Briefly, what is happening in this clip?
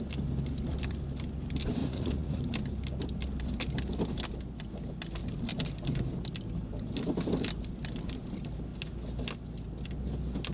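Four-wheel-drive's engine running with a steady low drone as it crawls over a dry, rutted dirt trail, heard from inside the cab. Constant small knocks and rattles come from the tyres and body going over the bumps, with a few heavier thumps along the way.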